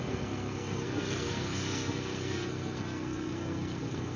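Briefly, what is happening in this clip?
Motorcycle engine running as the bike rides along.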